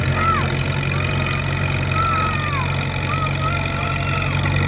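Antique farm tractor engine running steadily under load as it pulls a weight-transfer sled down a pulling track. Short high squeals that rise and fall come and go over the drone.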